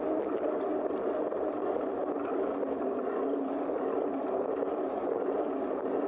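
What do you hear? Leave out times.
Steady wind and rolling noise from riding a bicycle, picked up by a camera mounted on the bike.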